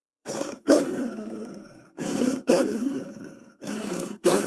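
Dingo growling in three similar bouts about a second and a half apart, each a short softer lead-in followed by a sharp, loud start that fades away.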